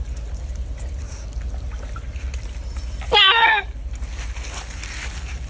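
An otter gives one short, loud whining call about three and a half seconds in, its pitch falling. Beneath it runs a faint steady low hum.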